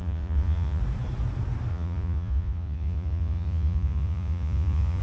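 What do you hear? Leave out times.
Classic cars driving past one after another, engines pulling away from a roundabout.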